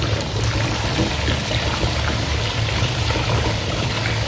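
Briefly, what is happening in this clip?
Bath tap running steadily, water pouring into a filling bathtub, with a low rumble beneath the splashing.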